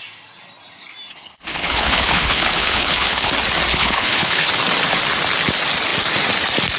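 Steady rain falling, a dense even hiss with scattered sharper drop hits close by, starting suddenly about one and a half seconds in after a nearly quiet opening; one drop strike near the end stands out.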